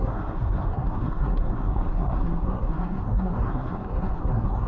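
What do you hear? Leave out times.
Steady road noise from a car on the move, heard from inside the cabin: a continuous low rumble of tyres and engine.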